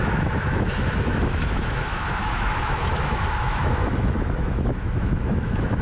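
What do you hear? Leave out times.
Steady wind rush on a bike-mounted camera's microphone, mixed with tyre and road noise from a road bike riding in a racing pack at speed.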